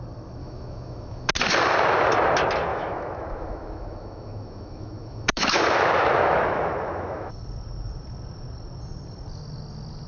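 Two 12-gauge shotgun shots about four seconds apart from a Browning Maxus II semi-automatic firing 2¾-inch Boss #4 steel shot shells, each a sharp crack followed by a long fading tail of about two seconds. Insects shrill steadily in the background.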